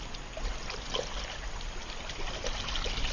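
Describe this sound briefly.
Water splashing and sloshing as a hand swishes a small plastic toy dinosaur back and forth in a shallow river, in many short irregular splashes over the steady noise of the flowing stream.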